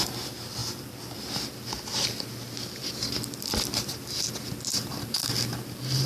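Handling noise: soft rustling and crinkling of materials being moved about, with three sharp clicks in the second half.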